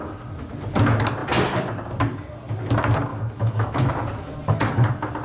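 Table football (foosball) in play: a run of sharp, irregular knocks and clacks as the ball is struck by the rod figures and hits the table.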